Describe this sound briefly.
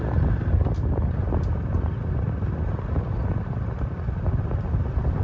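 Wind buffeting the microphone: an uneven low rumble, with a few faint clicks.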